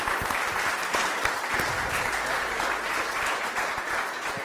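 A lecture-hall audience applauding steadily at the end of a talk.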